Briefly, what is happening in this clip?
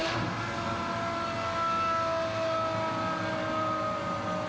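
Ferrari F12's naturally aspirated F140 V12 running a full-throttle dyno pull from first gear.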